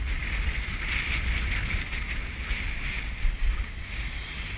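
Wind rumbling over the microphone of a camera riding on a moving bicycle, with a steady hiss of tyre and road noise on asphalt.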